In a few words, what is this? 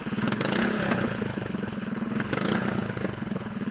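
small engine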